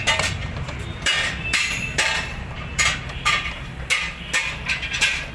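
Sharp metallic clicks and clinks, about two a second, from a 10 mm T-handle socket wrench turned on a motorcycle headlight visor's mounting bolt while it is tightened. A steady low hum runs underneath.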